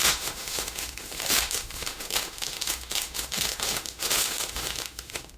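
A foil trading-card pack being torn open by hand and its wrapper crinkled, a run of quick, uneven crackles.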